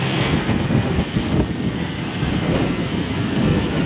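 Wind buffeting the microphone of a moving motorbike, a steady rushing rumble, with the bike's engine and road noise underneath.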